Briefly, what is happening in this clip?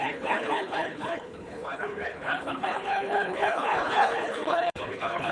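Many voices talking over one another in indistinct chatter.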